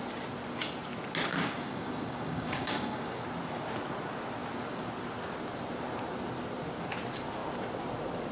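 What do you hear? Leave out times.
Steady high-pitched hiss.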